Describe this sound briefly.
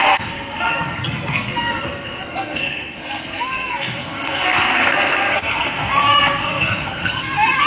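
Basketball game sounds on a hardwood gym floor: a basketball bouncing, shoes squeaking in short rising and falling chirps, and voices calling out.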